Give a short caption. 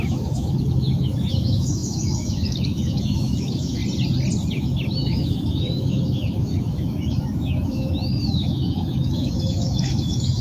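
Small birds chirping and twittering over a steady low outdoor rumble, with a few isolated sharp clicks.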